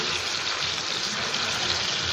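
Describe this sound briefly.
Chicken-filling rolls shallow-frying in hot oil in a nonstick pan: a steady sizzle.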